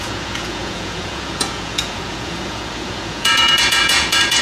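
A metal utensil clinking and scraping rapidly against a cast iron skillet while stirring steak chunks: a quick run of about eighteen sharp, ringing strikes starting about three and a half seconds in.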